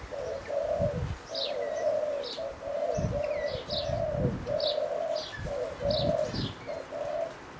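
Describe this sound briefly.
Backyard birds calling out of sight.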